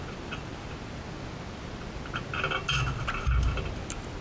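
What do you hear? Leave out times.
Crimson rosella cracking and husking sunflower seeds at a feeder bowl: scattered sharp clicks and crunches, with a few short low thumps.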